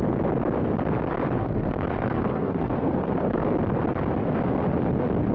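A rescue helicopter close by, its rotor and engine noise mixed with a steady rush of wind buffeting the microphone.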